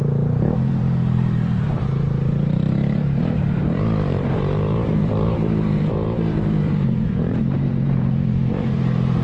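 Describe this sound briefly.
Small dirt bike engine running steadily.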